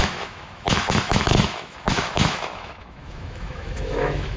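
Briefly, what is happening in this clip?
A bundle of Diwali bird bomb firecrackers going off.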